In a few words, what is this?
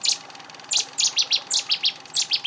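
birds, reeds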